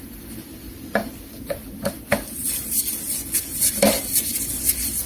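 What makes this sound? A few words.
screwdriver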